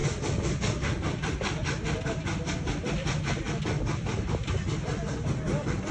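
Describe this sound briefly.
Steam locomotive under way, its exhaust chuffing in a fast, even rhythm over the low rumble of the train running.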